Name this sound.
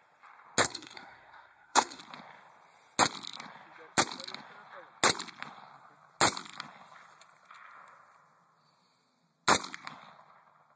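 rifle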